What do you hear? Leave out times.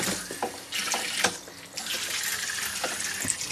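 Battery-powered Zuru Micro Boats toy speedboats running in a water-filled plastic track: the tiny motors hum on and off while the propellers churn and splash the water, with occasional sharp knocks.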